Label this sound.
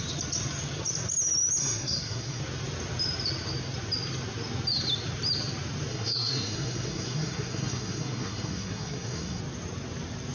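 monkey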